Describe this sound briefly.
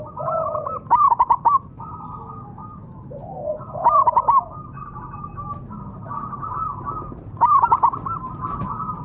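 Zebra dove (perkutut) cooing: repeated phrases of quick, rolling coos.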